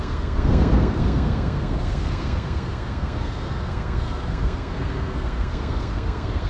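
City street ambience: a steady low traffic rumble with a brief louder swell about half a second in.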